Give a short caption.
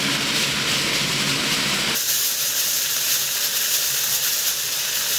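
Twin-shaft industrial shredder's steel cutter discs tearing and crushing aluminium kitchen foil, a loud steady crinkling hiss.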